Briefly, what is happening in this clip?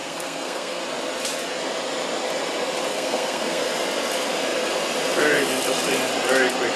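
High-output butane culinary torch (BBT-1 torch head) burning with a steady hiss as it sears the skin of a pork roast.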